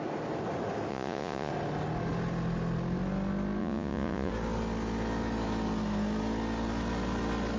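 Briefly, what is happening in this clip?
Side-by-side dune buggy's engine running under load, its pitch climbing and falling several times as the throttle is worked over the dunes.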